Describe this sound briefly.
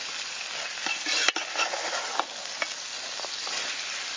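A large metal pot of chicken curry sizzling and bubbling over an open fire.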